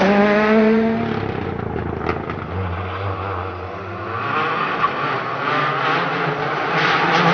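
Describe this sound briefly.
Rally cars driven flat out on a tarmac stage, one after another, engines revving hard.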